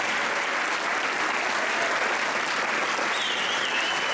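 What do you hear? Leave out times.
Theatre audience applauding steadily at a curtain call, a dense, even clapping from a full hall.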